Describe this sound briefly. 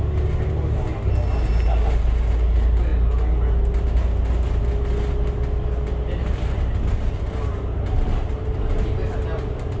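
Alexander Dennis Enviro500 double-deck bus driving, heard inside the cabin.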